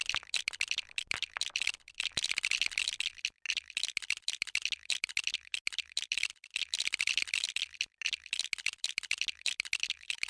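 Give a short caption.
Plastic LEGO bricks being picked up, sorted and snapped together, sped up into a dense, rapid clatter of small high clicks, with a few brief pauses.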